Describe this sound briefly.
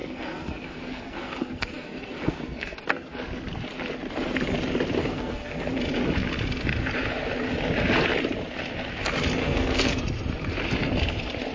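Mountain bike riding down a dirt forest trail: steady rumble of knobby tyres over dirt and leaves, the bike rattling and knocking over bumps, and wind buffeting the camera microphone.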